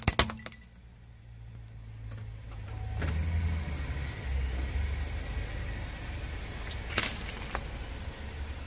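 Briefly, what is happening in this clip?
A car tyre rolling slowly over small plastic objects, crushing them with a few short sharp cracks and snaps, over the low rumble of the car.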